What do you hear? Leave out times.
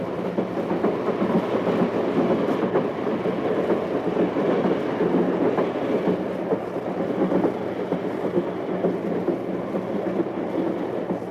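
Passenger train running: a steady, loud rumble of the cars on the track with a low hum underneath.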